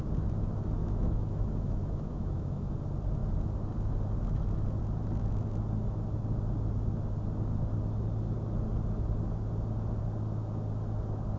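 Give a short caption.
Steady engine and road drone of a Toyota FJ Cruiser cruising at about 40 to 45 mph, from its 4.0-litre V6 and tyres. A low hum holds steady.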